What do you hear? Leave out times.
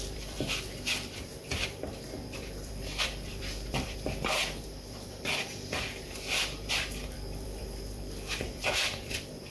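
Hands kneading shortcrust pastry dough in a plastic bowl: irregular soft taps and knocks as the dough is pressed and the bowl shifts on the counter.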